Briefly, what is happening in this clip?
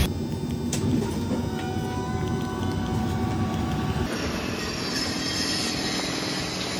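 A train running.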